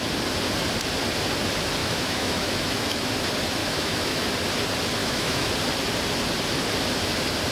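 Steady rushing of a waterfall spilling onto a cobble beach, even and unbroken, with a faint click or two near the start.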